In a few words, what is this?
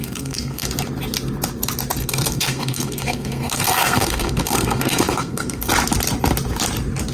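plastic wrapper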